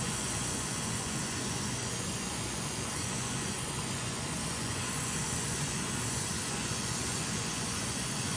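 Hot air rework station blowing a gentle stream of air over freshly applied UV solder mask on a circuit board, a steady hiss; the warm air is helping the mask cure.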